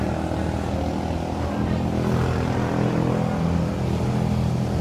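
A motor vehicle engine running with a steady low drone, a little louder from about two seconds in.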